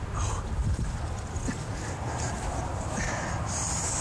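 A sheet-wrapped body being dragged over grass: fabric rustling and scuffing, with short breathy bursts from the person hauling it, about half a second in and again after three seconds. A low rumble of wind on the microphone runs underneath.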